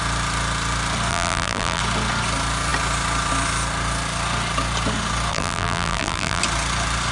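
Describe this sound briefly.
Kellfri ATV backhoe's small engine running steadily while the bucket digs in the trench, with a few sharp knocks and clicks from the bucket and linkage.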